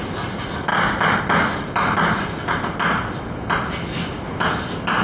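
Chalk writing on a blackboard: about a dozen short, sharp taps and scrapes, irregularly spaced, as the words are written.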